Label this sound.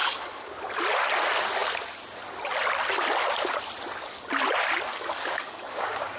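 water waves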